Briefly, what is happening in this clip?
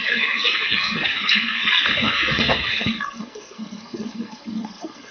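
Shallow stream water rushing and splashing over rocks.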